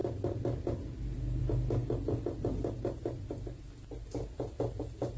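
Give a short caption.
Silicone spatula patting and spreading thick cake batter in a metal loaf pan.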